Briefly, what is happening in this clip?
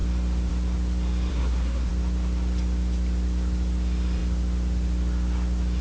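Steady low electrical hum, unchanging throughout, with faint soft swishes of a foundation brush spreading thick paste over the cheek.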